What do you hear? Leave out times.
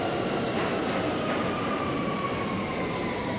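An R160 New York subway train pulling into an underground station, with a loud, steady rumble and rattle of wheels on the rails.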